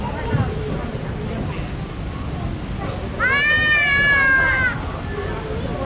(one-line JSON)
{"title": "臺南公園, East Dist., Tainan City - Children's play area", "date": "2017-02-18 16:30:00", "description": "in the Park, Children's play areas, The old man\nZoom H2n MS+XY", "latitude": "23.00", "longitude": "120.21", "altitude": "21", "timezone": "Asia/Taipei"}